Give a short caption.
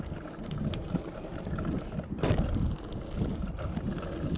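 Mountain bike riding fast over the rollers and berms of a dirt pump track: tyre noise on packed dirt, small rattles from the bike and wind buffeting the camera microphone.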